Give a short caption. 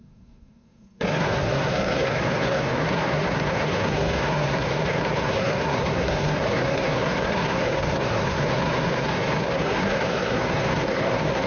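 A Rotakt walk-behind mower's small petrol engine running steadily at working speed while cutting tall grass.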